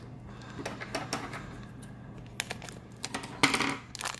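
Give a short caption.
A small shiny plastic blind-bag packet being torn open and crinkled by hand: scattered crinkles and sharp crackles.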